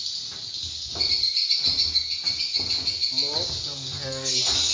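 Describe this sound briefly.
Swiftlet calls: a dense, high, rapidly pulsing chirring that runs on with a few brief dips, with shorter twittering chirps over it.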